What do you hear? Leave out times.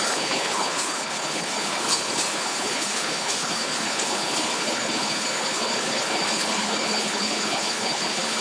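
Olive oil mill machinery running while olives are processed into oil: a loud, steady mechanical din with a thin constant high whine through it and a few light clicks.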